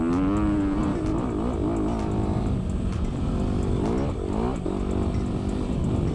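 2019 Honda CRF250RX dirt bike's single-cylinder four-stroke engine running under way, its pitch rising and falling repeatedly as the throttle is opened and closed.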